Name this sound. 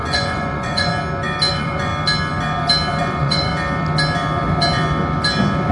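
level crossing bell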